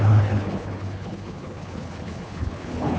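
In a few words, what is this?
engine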